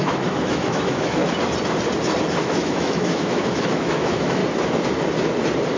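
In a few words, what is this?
steam train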